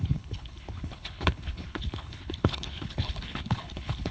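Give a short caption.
Horse hooves clip-clopping over a loud low rumble.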